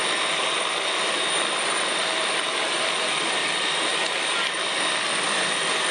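Agusta-Bell AB 412 twin-turbine helicopter close up in a steady hover, one skid resting on the snow: a loud, even rush of turbine and rotor noise.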